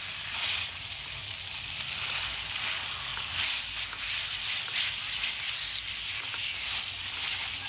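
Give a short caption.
Pork cutlets coated in minced lemongrass frying in hot oil in a stainless steel pan: a steady high sizzle.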